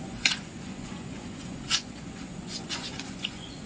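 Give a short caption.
Coconut palm leaflets rustling and crackling as a half-woven frond mat is pulled and pressed to tighten the weave, with irregular sharp crackles over a steady low rumble.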